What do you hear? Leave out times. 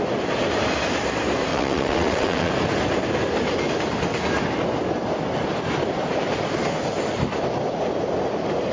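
Long freight train of double-stack container cars and autorack cars rolling past: a steady rumble of steel wheels on rail with the clickety-clack of the cars going over rail joints.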